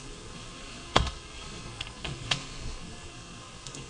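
A handful of scattered clicks and taps from a computer mouse and keyboard, the loudest about a second in, over a steady background hiss.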